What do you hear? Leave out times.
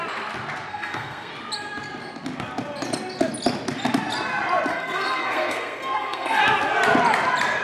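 Live basketball game sound in a gym: voices of players and spectators calling out over one another, with a basketball bouncing on the hardwood court and sharp knocks from play.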